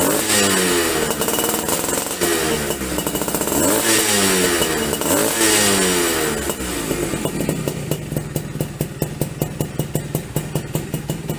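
Yamaha V80's two-stroke single-cylinder engine, breathing through an aftermarket racing exhaust, revved in several quick throttle blips that each fall back, then settling to a steady idle for the last few seconds.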